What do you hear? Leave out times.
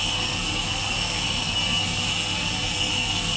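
Milling machine spindle running steadily with a high-pitched whine and a low hum while drilling a tapping hole in an aluminium piston.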